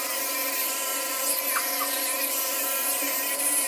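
Electric toothbrush buzzing steadily in the mouth during brushing: one even, high-pitched hum.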